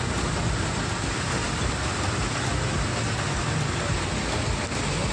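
Jeep engine running steadily, heard from inside the open-sided cab, under a constant loud rush of water from the river rapids alongside and rain.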